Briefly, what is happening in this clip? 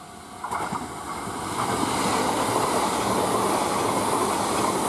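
E655 series electric train passing a level crossing at speed.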